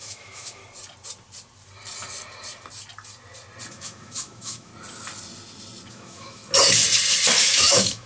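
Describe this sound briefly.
Harry's five-blade cartridge razor scraping through stubble in short strokes.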